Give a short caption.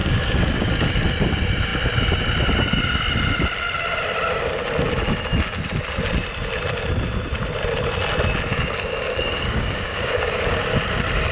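Onsra Black Carve belt-drive electric skateboard riding along: the motors and belts whine in several tones that slowly rise and fall in pitch with speed, over a steady low rumble of wind on the microphone and wheels on the road.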